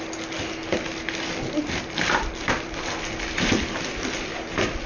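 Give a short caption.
Cardboard box and its packing being knocked and handled.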